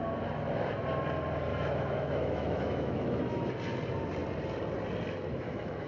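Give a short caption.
Lockheed Super Constellation's four Curtiss-Wright R-3350 18-cylinder radial engines and propellers droning steadily in a flyby.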